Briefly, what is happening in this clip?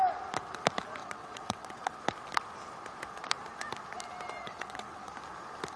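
Indistinct, distant calls and shouts of soccer players and spectators, with many sharp, irregular clicks scattered throughout.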